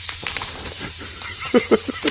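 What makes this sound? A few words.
pen on paper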